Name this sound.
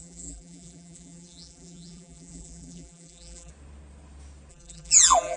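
myna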